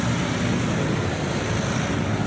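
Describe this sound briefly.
Street traffic noise.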